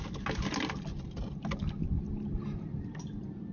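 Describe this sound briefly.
Water sloshing against a small fishing boat's hull.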